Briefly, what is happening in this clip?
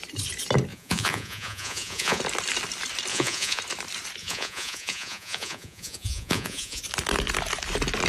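Blocks of gym chalk crushed and crumbled in the hands: a run of irregular sharp, crisp crunches and crackles as the blocks snap into chunks and fall to powder.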